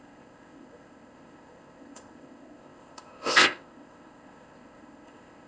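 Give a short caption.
A few sharp ticks of fly-tying scissors snipping bucktail hair over a steady low hum.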